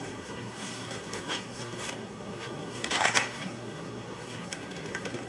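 Hands pressing and sliding a vinyl liner into place in a wooden case: soft rustling and rubbing, with a louder scuff about two and a half seconds in.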